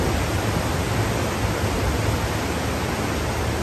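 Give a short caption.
Steady rushing noise of wind and sea along a ship's open promenade deck, with a low rumble of wind buffeting the microphone that swells and eases.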